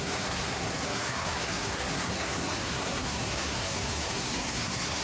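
Fast-flowing shallow stream rushing over rocks: a steady, unbroken rush of water.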